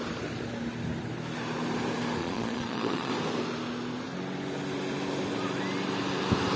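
Jet ski engine running steadily as it tows a banana boat out from shore; its note steps up slightly about four seconds in. Small waves wash on the beach and there is wind on the microphone.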